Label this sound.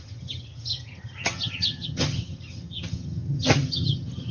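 blade cutting grass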